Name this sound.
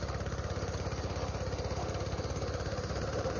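go-kart engine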